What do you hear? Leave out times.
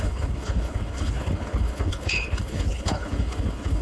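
Tractor engine running at low, steady revs with a rhythmic low throb while it pulls a strawberry transplanter, with a few sharp clicks over it.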